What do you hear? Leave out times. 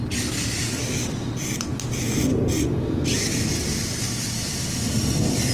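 Boebot's piezo beeper sounding a fast run of short high beeps, its signal that the photoresistor sees bright light.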